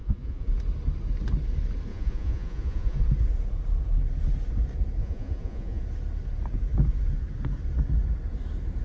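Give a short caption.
Truck engine idling, a steady low rumble with a few light ticks.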